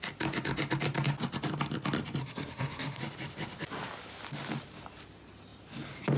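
Carpenter's pencil scratching along the edge of a heart template onto pine boards, in rapid short strokes that fade out about three and a half seconds in. Near the end comes a single sharp knock, the loudest sound, as the wood meets the tabletop.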